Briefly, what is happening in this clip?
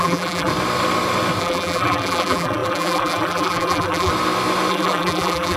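Milling machine spindle running with an end mill cutting around the profile of a small model-engine connecting rod: a steady whine with cutting noise. A lower hum comes and goes several times.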